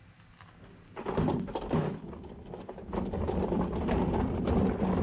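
A mechanic's rolling seat set down on concrete with two thuds about a second and a half and one and a half seconds in, followed by steady rumbling and irregular clicking as it is sat on and shifted about.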